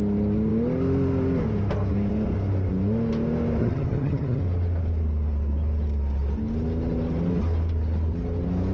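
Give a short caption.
Can-Am Maverick X rc 1000 side-by-side's Rotax V-twin engine running under way. Its pitch rises and dips again and again as the throttle is worked over an uneven forest trail.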